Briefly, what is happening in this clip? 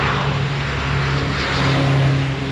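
Dornier 328's twin turboprop engines at take-off power on the runway, a steady low propeller drone under a broad rushing roar.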